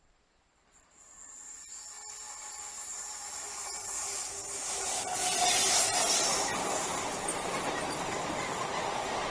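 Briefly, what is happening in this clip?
Diesel-hauled freight train of cement tank wagons passing on a curve.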